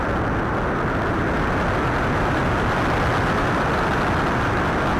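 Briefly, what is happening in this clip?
FPV model aircraft in flight: a loud, steady rushing of wind and propeller noise, with no clear motor pitch.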